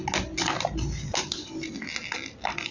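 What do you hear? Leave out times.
White origami paper being folded and creased by hand: irregular crinkling, rustling and sharp crackles of the paper, with dull low bumps now and then from the handling.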